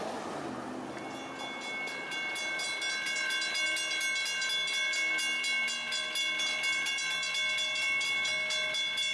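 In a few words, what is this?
crossing bell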